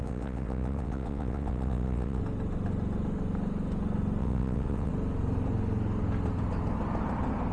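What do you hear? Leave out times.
Can-Am Defender 6x6 side-by-side's engine running at low speed as the vehicle drives slowly across pavement.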